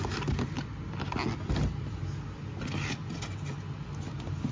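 Cardboard and plastic being handled: a cardboard insert scraped and pulled inside a plastic Beyblade stadium, with scattered rustles and light knocks and one sharper knock about two seconds in.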